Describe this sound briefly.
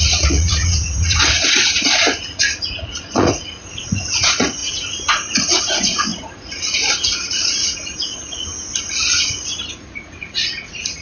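Scattered sharp clicks and knocks.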